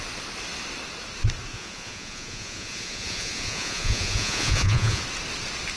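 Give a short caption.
Whitewater rapids rushing around a kayak at high water, the rush building as the boat runs deeper into the cascade.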